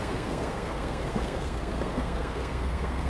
開元港, Koto island - Tidal waves
On the pier, Tidal waves, Consumers slope block, Construction cranes
Zoom H2n MS+XY